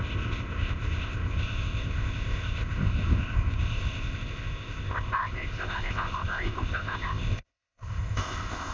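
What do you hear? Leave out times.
Suzuki Bandit 1250S inline-four motorcycle engine accelerating.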